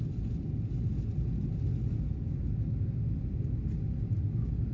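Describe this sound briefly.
Steady low rumble of a Boeing 777's engines and airflow heard inside the passenger cabin during the climb after takeoff, with a faint steady hum above it.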